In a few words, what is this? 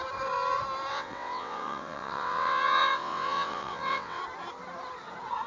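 chickens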